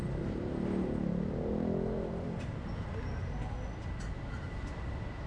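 Busy street ambience: a steady low traffic rumble, with a louder hum swelling and fading in the first couple of seconds and a few light clicks later on.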